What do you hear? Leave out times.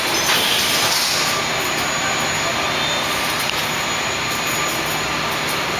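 Steady loud rushing noise of a busy metal fabrication shop floor.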